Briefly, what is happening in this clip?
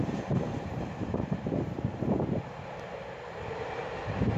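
Container wagons of a freight train rolling away over the rails, the wheels clattering over the rail joints.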